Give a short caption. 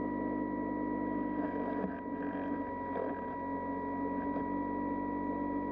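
Model submarine's electric drive motor heard from on board: a loud, steady hum with a constant high whine, and a few faint knocks as the hull pushes through lake weed.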